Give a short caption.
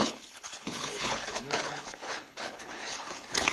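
Cardboard shipping box and packaging being handled: irregular crinkling and scraping with several sharp knocks.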